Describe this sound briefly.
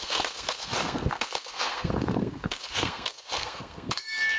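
Rapid pistol shots fired in quick succession through a practical-shooting stage.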